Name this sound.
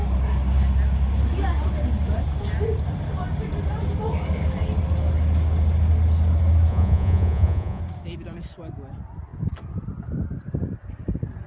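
bus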